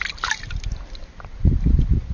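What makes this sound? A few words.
water splashing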